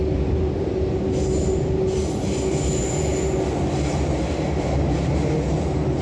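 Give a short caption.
Rotem-built MTR EMU (K-Train) running at speed, heard from inside the car.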